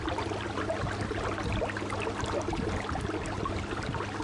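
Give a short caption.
Electric trolling motor humming steadily as the canoe moves, with water rushing and lapping along the hull.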